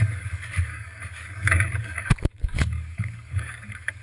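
Low, uneven rumble from the mountain bike's handlebar-mounted camera as the bike rolls over rough ground, with a few sharp knocks a little past halfway as the bike jolts.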